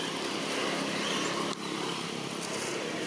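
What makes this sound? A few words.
ambient noise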